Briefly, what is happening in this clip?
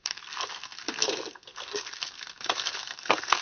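Plastic packaging bag crinkling in two long stretches as the egg cooker's parts are unwrapped, between short clicks and taps of the cooker's hard plastic lid and base being handled.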